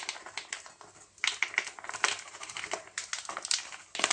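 Plastic bag of corn starch crinkling and crackling in several short spells as it is handled and tipped to sprinkle starch.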